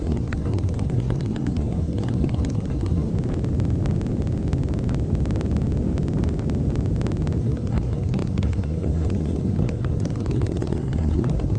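Cassini's RPWS plasma wave instrument picking up the spacecraft's main engine burn, played as audio: a steady low rumble with a dense rattle over it. The rattle is an artifact of running short sample bursts together. The rumble is the real signal, which may come from plasma turbulence in the exhaust plume or from onboard mechanisms.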